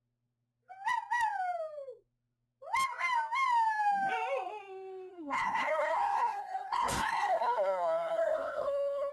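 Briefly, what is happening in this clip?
Howling: a run of long calls, each sliding down in pitch and some wavering, from a person howling to set off a small white dog and the dog howling along. At the loudest howls there is crackling distortion.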